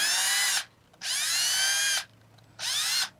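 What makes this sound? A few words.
cordless drill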